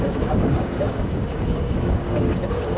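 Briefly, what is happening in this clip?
Indistinct voices over steady outdoor noise.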